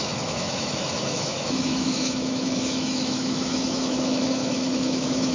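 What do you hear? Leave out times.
Fire department rescue helicopter running on the ground, a steady, unbroken engine-and-rotor noise.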